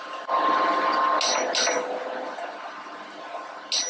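Frog legs frying in canola oil in a cast iron skillet, a steady sizzle, with two sharp clicks around the middle of it. Another click near the end, as a hand presses the induction cooktop's control panel.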